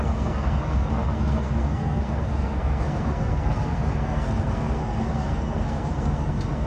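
A steady low mechanical drone, engine- or machinery-like, over a noisy background, with a few faint clicks.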